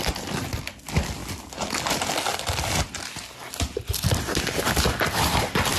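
Irregular crinkling and rustling of a rolled diamond painting canvas in its clear plastic wrap as it is handled and unrolled, its paper backing sheet rustling.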